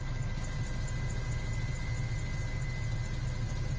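Firefighting helicopter's engines and rotor running steadily in flight, a constant low drone with a faint regular high ticking about four times a second.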